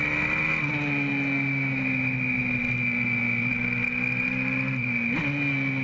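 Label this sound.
motorcycle engine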